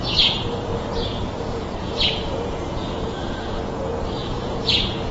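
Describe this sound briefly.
Small songbirds chirping.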